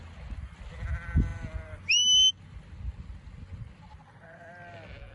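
Sheep bleating twice, and between the bleats one short, loud, high shepherd's whistle that slides up and then holds: a handler's whistle command to a working sheepdog.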